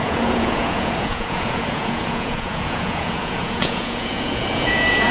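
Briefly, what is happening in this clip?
Shinkansen bullet train running slowly past a station platform: a steady rush of train noise with a low hum.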